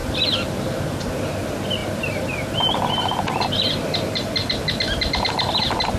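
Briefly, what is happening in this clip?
Colony of sociable weavers calling at their communal nest: many short, high chirps and twitters overlapping without a break.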